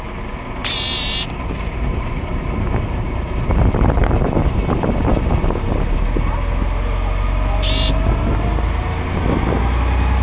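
Outdoor dockside ambience: a steady low rumble of vehicles and engines, growing a little louder in the second half. A cluster of knocks and clatter comes about three and a half to five and a half seconds in, and two brief wavering high squeals come about half a second in and again about seven and a half seconds in.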